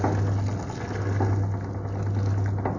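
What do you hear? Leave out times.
Servis Superheat washer's wringer rollers turning over a steady low electric-motor hum, with water squeezed from the washing streaming and splashing back into the tub.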